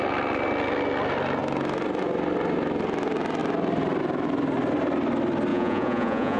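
Mil Mi-35 (Mi-24V) helicopter making a low, close flypast: the loud, rapid chop of its main rotor over the running of its twin turboshaft engines, with a thin high whine over the first couple of seconds.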